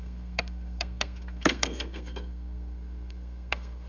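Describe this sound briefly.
Hands fitting an A/C compressor drive belt onto its pulleys in an engine bay with the engine off: scattered sharp clicks and light scrapes and rustles over a steady low hum.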